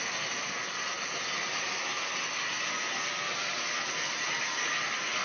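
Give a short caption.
Model railway goods train running on the layout track: a steady whirring rattle of motor and wheels on the rails, with a steady high whine underneath.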